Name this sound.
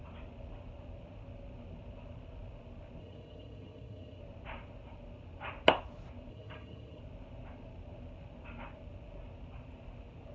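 room tone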